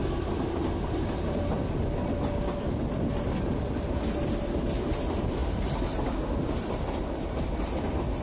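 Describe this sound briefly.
Kalka–Shimla narrow-gauge passenger train running, heard from a coach window: wheels rumbling and clattering steadily over the track.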